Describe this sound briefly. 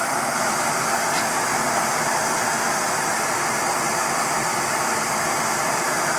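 Two handheld gas torches burning steadily into a small crucible furnace, a constant, even rush of flame noise as they heat a gold charge to melting.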